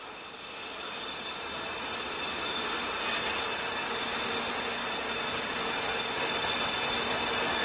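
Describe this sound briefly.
A DB class 110 electric locomotive and its train of Silberling coaches rolling slowly past on curved track, growing louder as it nears.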